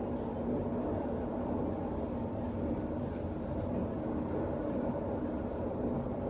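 SkyTrain linear-induction-motor train running at speed along an elevated guideway, heard from inside the car: a steady, even running noise with no distinct wheel clicks.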